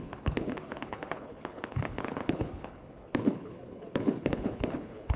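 Fireworks going off: an irregular run of sharp bangs and pops, several a second, with crackling between them and a few deeper booms among them.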